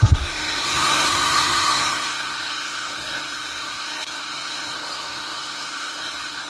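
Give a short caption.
Cordless Bissell Pet Stain Eraser spot cleaner's motor running with a steady, high whine.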